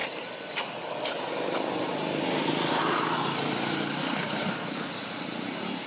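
A motor vehicle passing by: its engine noise swells to a peak about three seconds in and then fades. A few sharp clicks sound in the first second and a half.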